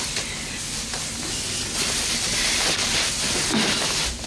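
Rustling of pillows and bedclothes as a bedridden patient is lifted forward and his pillows are rearranged behind him, with two soft thumps near the end as the pillows are patted into place.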